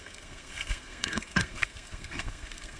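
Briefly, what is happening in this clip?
Underwater sound picked up through an action camera's waterproof housing while snorkeling: a muffled low water rumble with scattered small clicks.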